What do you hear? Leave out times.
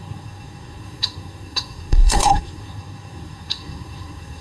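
Air rifle shots.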